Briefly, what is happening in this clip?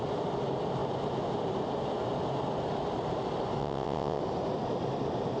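Engine of a tractor-pulling machine running loud and steady under full power.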